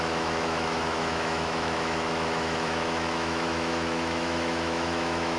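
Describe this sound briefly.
A paramotor's engine and propeller running steadily in flight, an even drone that holds its pitch throughout.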